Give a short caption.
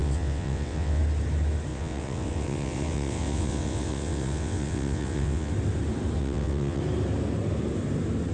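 State Railway of Thailand passenger train pulling out of the station, its coaches rolling past close by with a steady, loud low rumble and hum that holds throughout.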